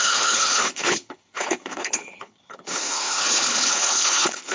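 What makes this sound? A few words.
cordless drill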